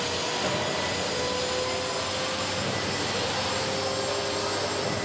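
Radio-controlled model helicopter running at a steady speed on the pad: a constant motor whine over the rush of the spinning rotor.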